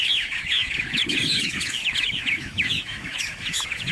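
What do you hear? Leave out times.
A colony of purple martins calling over one another.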